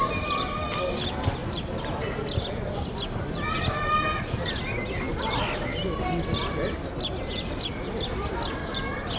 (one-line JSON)
{"title": "Kiautschoustraße, Berlin, Duitsland - A minute before entering Restaurant Fünf & Sechzig", "date": "2018-04-06 19:17:00", "description": "Zoom H6 - XY mic 120°\nBeautiful weather", "latitude": "52.54", "longitude": "13.35", "altitude": "40", "timezone": "Europe/Berlin"}